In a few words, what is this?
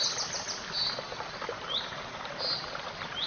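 birds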